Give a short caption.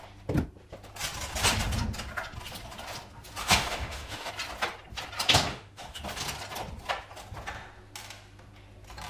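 Irregular clicks, knocks and rustles of gloved hands pulling cable connectors and handling the wiring and plastic inside a CRT television chassis.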